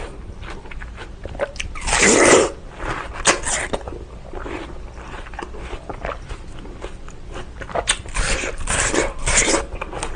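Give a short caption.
Close-miked eating of fresh watermelon: crunchy, juicy bites into the red flesh and chewing.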